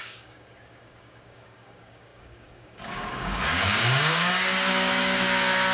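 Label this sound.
oscillating multi-tool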